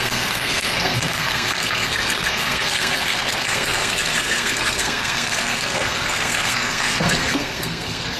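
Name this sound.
frying pan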